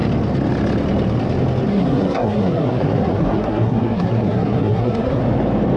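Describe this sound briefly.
M151 military jeep's four-cylinder engine running while the jeep is driven, mixed with road noise and a few sharp knocks. The engine note grows a little louder and steadier past the two-thirds mark.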